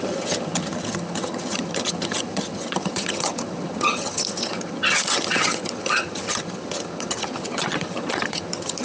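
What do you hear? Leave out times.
Paper envelopes, photo prints and cards rustling, sliding and crinkling as they are handled, with scattered small clicks and short louder rustles.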